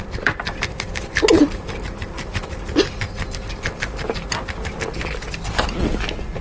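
Close-up biting and chewing into buttered corn on the cob, a dense run of short irregular crunching clicks as kernels are torn off the cob. A couple of brief murmured vocal sounds come through, about a second in and again a little later.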